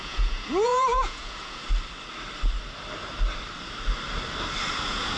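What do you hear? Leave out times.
Surf washing and churning around a paddleboard close to the water.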